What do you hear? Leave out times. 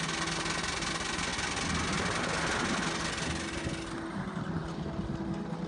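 Ride-on miniature live-steam train, a pair of Little Engines Mogul locomotives, running along the track: a steady mechanical running noise with a strong hiss.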